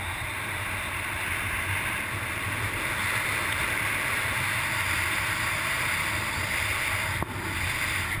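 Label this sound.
wind noise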